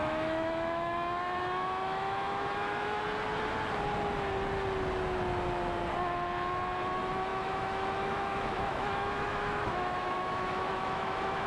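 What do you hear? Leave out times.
Kawasaki ZX-10R's inline-four with an aftermarket Akrapovič exhaust, run hard at highway speed. The engine note climbs steadily and drops back sharply at several gear changes, over steady wind rush.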